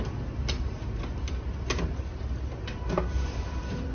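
Plastic clicks and knocks as the paper tray is fitted onto an HP LaserJet Pro M12a laser printer, a few separate clicks with the loudest about two seconds in, over a steady low hum.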